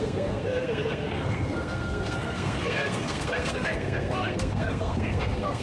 London Borough of Camden, Greater London, Vereinigtes Königreich - King's Cross St. Pancras tube station, Western ticket hall - Automatic barriers
King's Cross St. Pancras tube station, Western ticket hall - Automatic barriers. People checking in: signals, chatter, steps, mechanical sounds from card readers and barriers.
[Hi-MD-recorder Sony MZ-NH900 with external microphone Beyerdynamic MCE 82]